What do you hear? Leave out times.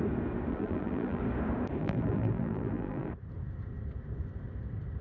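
Cabin noise of an ICE high-speed train running at speed: a steady low rumble and rush.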